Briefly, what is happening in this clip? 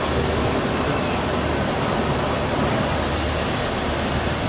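Catamaran fast ferry's engines and waterjets running while it manoeuvres off the berth: a steady low rumble under a rushing wash of churned water.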